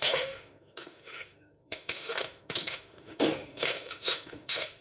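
Cooked rice tipped from a metal container into a metal cooking pot, with metal knocking and scraping against metal as the rice is knocked out: a run of irregular clinks and clatters.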